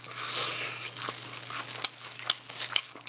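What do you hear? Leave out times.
A person biting into and chewing sauced fried chicken close to the microphone: many short crisp clicks and wet chewing.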